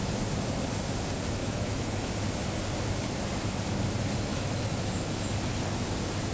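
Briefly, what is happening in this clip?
Automatic tunnel car wash running: a steady rush of water spray and cloth curtains and brushes swishing over a car, over a constant low machine hum.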